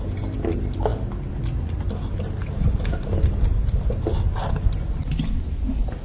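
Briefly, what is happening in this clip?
Stainless steel bowls and plates clinking and scraping as food is picked from them by hand, in many small scattered clicks.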